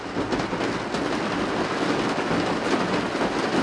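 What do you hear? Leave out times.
Rain falling steadily, an even hiss with nothing else standing out.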